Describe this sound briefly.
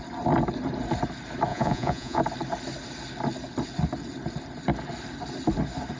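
Starboard S-Type windsurf board sailing across chop.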